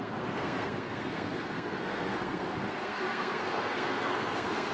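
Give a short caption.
A passenger train of green coaches passing at speed close by: a loud, steady rushing noise of steel wheels running on the rails.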